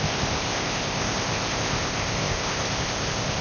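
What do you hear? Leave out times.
Steady, even hiss of falling water, with no change in level.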